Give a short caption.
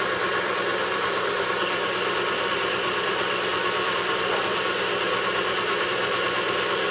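NutriBullet personal blender motor running steadily, pureeing whole strawberries into a smooth liquid.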